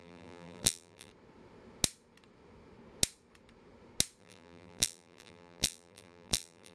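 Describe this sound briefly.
Piezo grill igniter being fired again and again, each sharp snap sending a spark into a multimeter test lead.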